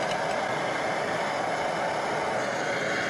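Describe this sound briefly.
Small clicks and scrapes as a soup can's ring-pull lid is opened and handled.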